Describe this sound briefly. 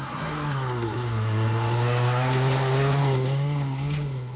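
Off-road 4x4 engine pulling past close by on a dirt track.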